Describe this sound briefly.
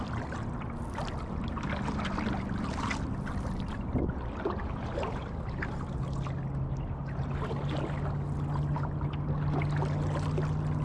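Water trickling and splashing around a stand-up paddle board as it is paddled, over a steady low hum that shifts in pitch.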